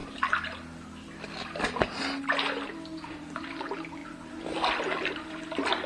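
Footsteps wading through water, a splash roughly every second.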